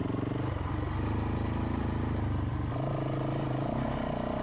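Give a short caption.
Off-road motorcycle engine running as the bike is ridden along a dirt trail.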